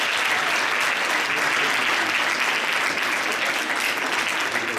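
Audience applauding, a loud, dense and steady clapping.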